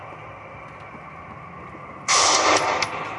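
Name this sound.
pistol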